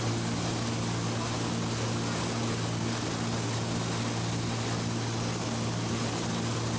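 Cessna T303 Crusader's twin turbocharged piston engines and propellers droning steadily in flight, heard inside the cockpit: a loud, even low hum with no change in pitch.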